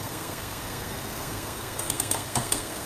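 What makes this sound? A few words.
computer keyboard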